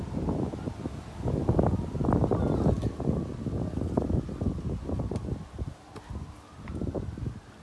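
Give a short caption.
Wind buffeting the microphone in uneven gusts, with a low rumble that rises and falls.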